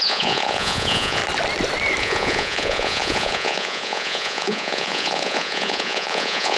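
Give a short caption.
Steady rain pattering on a pond's surface, with a songbird singing over it.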